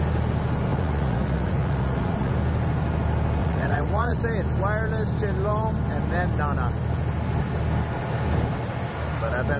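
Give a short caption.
Diesel engine of a Bangkok canal water taxi running loud and steady as the boat travels, a deep drone with a thin high whine above it.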